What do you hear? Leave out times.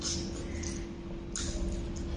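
A person eating Korean instant noodles with a fork: mouth sounds of slurping and chewing, with a few short, sharp sounds scattered through.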